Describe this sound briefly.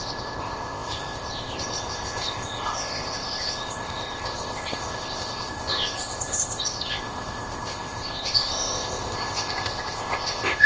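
Small woodland birds chirping and trilling, with light rustling and clicks of movement through dry fallen leaves.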